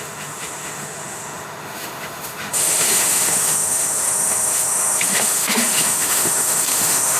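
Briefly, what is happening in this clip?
A husky moving through dry brush: scattered cracks and rustles of twigs and leaves.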